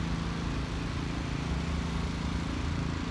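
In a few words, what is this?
machinery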